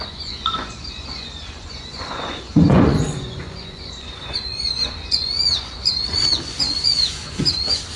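One heavy thump about two and a half seconds in, then a songbird chirping a short hooked note over and over, about twice a second, through the last few seconds.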